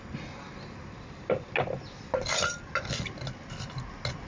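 Wooden spoon stirring whole spices in hot olive oil in a saucepan, knocking and scraping against the pan in a dozen or so irregular clicks from about one and a half seconds in, over a faint sizzle of the oil.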